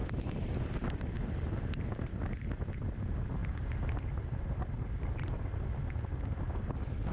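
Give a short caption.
Steady wind rumble buffeting the microphone of a camera mounted on a moving motorcycle, with a dense low roar and no distinct engine note or individual knocks standing out.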